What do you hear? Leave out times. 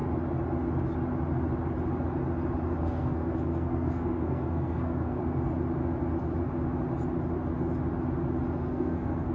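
Cabin noise inside a Boeing 737-800 in its climb: the CFM56-7B engines and the air rushing past the fuselage make a steady, unchanging drone with a low hum.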